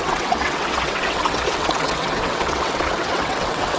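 Shallow creek running over stones: a steady rush of water.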